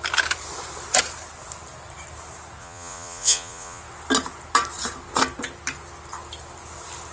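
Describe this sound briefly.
Camp kit being handled and packed away: scattered clicks, knocks and light metallic clinks of a metal mug and gear.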